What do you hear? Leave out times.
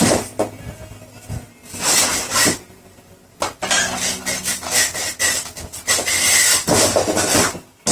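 A Weatherby PA-459 pump-action shotgun being handled and lifted from its cardboard shipping box: bursts of scraping, rustling and clicking of the gun against the cardboard and packaging, broken by short pauses.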